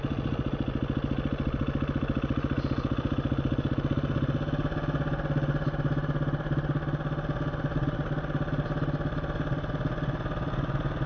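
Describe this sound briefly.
KTM 350 EXC-F's single-cylinder four-stroke engine running steadily at low revs, close to idle.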